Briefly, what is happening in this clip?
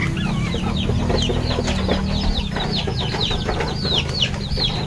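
Young poultry chicks peeping steadily.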